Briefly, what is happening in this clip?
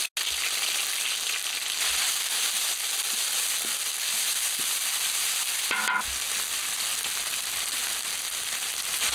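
Chillies, green leaves and ground spices sizzling as they fry in hot oil in a large metal wok, a steady hiss. It drops out abruptly for an instant a few times.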